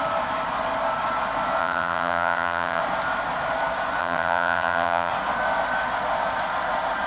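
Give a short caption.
HO scale model freight cars rolling past on the track: a steady rolling rumble of wheels on rails, with a faint whine that rises slowly in pitch.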